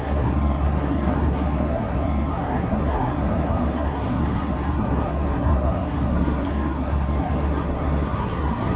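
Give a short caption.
Steady low rumble of road and wind noise from a car at speed, heard from inside its cabin.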